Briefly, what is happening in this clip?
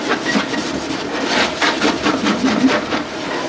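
A towel wiping quickly back and forth across a bare aluminum 3D-printer build plate, clearing off sanding dust.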